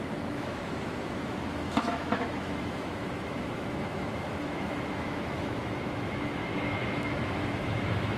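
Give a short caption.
Boeing 737's jet engines at takeoff thrust during the takeoff roll.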